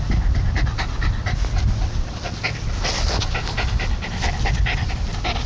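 Small shaggy dog panting rapidly, about three to four short breaths a second, right at the microphone, with a low rumble underneath.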